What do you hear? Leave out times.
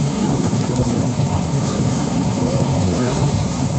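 Weber SmokeFire pellet grill burning hot with its lid open: a steady low hum and rush from its fan-fed fire, with flames flaring up through the grates under the burgers.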